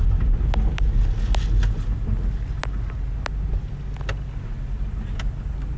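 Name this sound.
car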